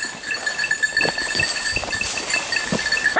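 A small bell rings continuously on one high tone, typical of a hunting dog's collar bell moving through the brush during a driven hunt. A few short cracks of brush sound early on.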